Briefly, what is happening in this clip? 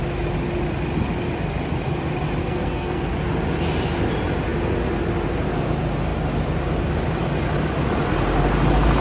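Steady road traffic on a city street, with vehicles running past.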